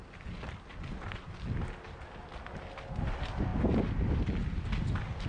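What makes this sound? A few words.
footsteps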